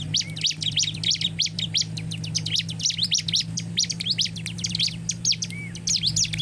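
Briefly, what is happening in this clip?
Bar-winged prinia (ciblek) singing.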